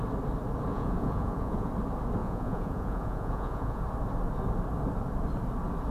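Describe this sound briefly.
Double-stack intermodal freight train's well cars rolling past: a steady rumble of steel wheels on rail.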